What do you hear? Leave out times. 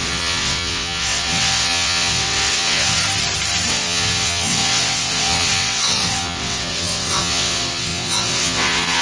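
Cabbage sizzling as it is stir-fried in a steel wok over a gas flame, with scattered clicks of metal tongs against the wok.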